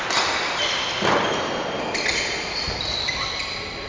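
Court shoes squeaking on the hall floor, several short high squeaks, mixed with a few sharp racket hits on shuttlecocks from badminton play.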